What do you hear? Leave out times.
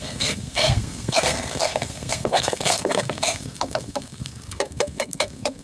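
Water at a rolling boil in a steel pot on a campfire, with the fire crackling.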